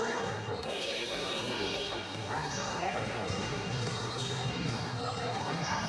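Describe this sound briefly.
Basketballs bouncing on a wooden gym floor amid the overlapping voices of many players, echoing in a large sports hall.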